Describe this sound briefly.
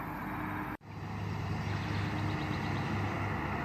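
GMC Yukon SUV driving toward the camera, its engine and tyre noise slowly growing louder.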